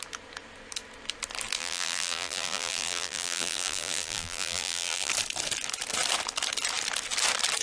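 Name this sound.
plastic bag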